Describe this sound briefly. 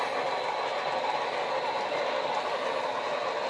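HO-scale model freight cars rolling along the track, a steady rumble and clatter of the small wheels on the rails.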